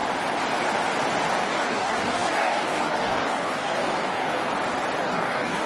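Steady rushing water noise, even and unbroken, with no distinct events.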